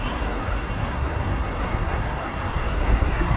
Nyker Strandvej, Rønne, Denmark - Wind in pin tree woods
Wind sounds on pine trees canopy and trunk bending. Distant traffic and lawnmower.
Vent au sommet des pins et tronc se pliant. Bruit de trafic lointain et une tondeuse à gazon.
12 May 2017